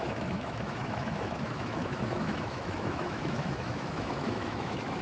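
Steady rush of flowing water, an even continuous gush.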